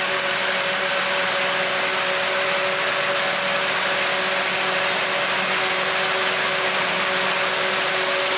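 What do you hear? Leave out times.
Self-propelled forage harvester chopping maize and blowing the chopped silage into a tractor-drawn trailer: a steady machine whine over a dense rushing noise, growing gradually louder as the machines draw closer.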